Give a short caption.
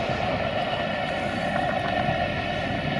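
A steady mechanical engine drone, a stack of even tones over a rushing bed.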